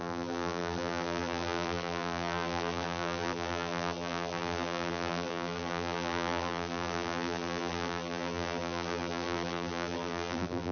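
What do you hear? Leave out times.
Loud, steady rush of a large waterfall in heavy flow: a dense, even roar of falling and churning white water.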